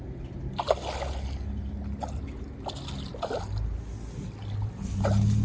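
Short splashes and slurps of water at the surface of a concrete canal where carp are swirling, about half a dozen, over a steady low rumble.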